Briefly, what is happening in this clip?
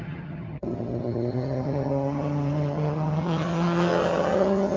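Car engines idling with a low, steady note.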